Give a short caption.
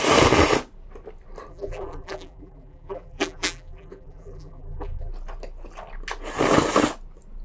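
Close-miked eating sounds: Chinese-Korean food chewed with dense, rapid wet clicks and smacks, broken by a few noisy slurps of noodles.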